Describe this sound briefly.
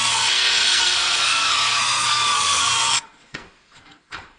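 Portable jobsite table saw ripping strips from an old 1x barn-wood board, a loud steady cutting noise whose whine sags slightly under load.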